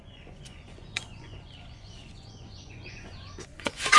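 Small birds chirping in the background, a run of short repeated calls. Near the end a loud rustling crash as a handful of cut water spinach is dropped into a glazed clay jar, with a short ringing tone on it.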